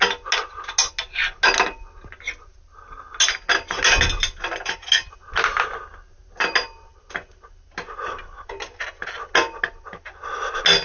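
Small metal parts clinking and tapping as they are picked up and handled, a string of irregular light clicks and knocks with one sharper clink near the end.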